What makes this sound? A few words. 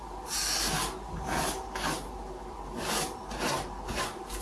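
rubbing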